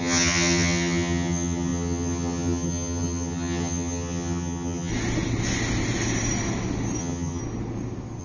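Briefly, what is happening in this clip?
Izuhakone Railway 7000 series electric train running along the rails with a continuous rumble.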